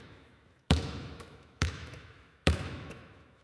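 A basketball bouncing slowly on a hard floor, four bounces about a second apart, each echoing and fading out in a large, empty hall.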